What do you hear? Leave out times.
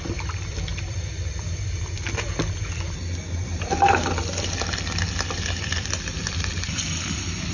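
Food frying in hot oil in a pan.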